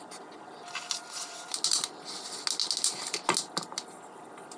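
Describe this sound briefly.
Scattered taps, clicks and scrapes of cookie dough being scooped and handled in a mixing bowl, with a spatula knocking against the bowl.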